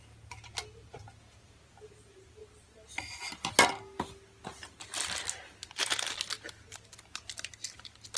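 Handling noise from ceiling fan parts as the down rod's set screws are finger-tightened into the motor housing: a few faint clicks at first, then from about three seconds in sharper clicks of metal parts and bursts of rustling.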